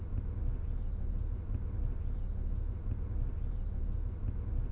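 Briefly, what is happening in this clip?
Steady low rumble of a vehicle's engine and road noise heard from inside the cabin, with a faint constant hum above it.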